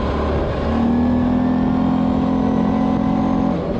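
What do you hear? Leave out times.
Linhai 500 ProMax ATV's single-cylinder engine under way.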